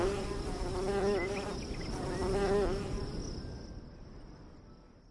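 Bees buzzing: a droning buzz that dips and wavers in pitch about three times, then fades out over the last couple of seconds.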